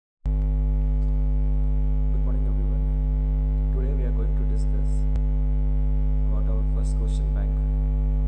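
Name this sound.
mains hum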